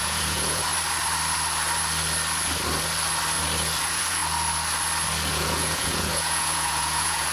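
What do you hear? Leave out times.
Cordless reciprocating saw running steadily, its carbide-tipped blade cutting through a steel railway rail, with a high, steady whine.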